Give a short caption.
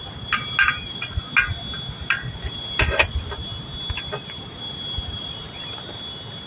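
Steady high insect trilling, like crickets, with scattered clicks and knocks from a portable gas stove and frying pan being handled.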